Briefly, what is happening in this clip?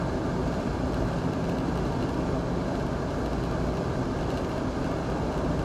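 Car cruising at steady highway speed, heard from inside the cabin: an unbroken drone of engine, tyres and wind.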